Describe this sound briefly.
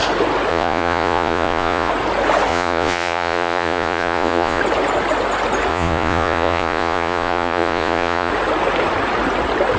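Shallow stony river flowing steadily, with occasional splashes as a person wades and handles a cast net in the water.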